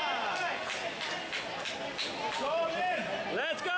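Spectators and coaches shouting and yelling during a taekwondo sparring exchange, over a run of sharp smacks a few tenths of a second apart, with a rising yell near the end.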